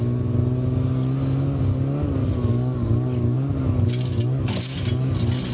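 Engine of a vehicle towing a steel-frame trail groomer through snow, running steadily; its pitch drops slightly just after the start and then wavers up and down. A few short rushes of noise come in about four and a half seconds in.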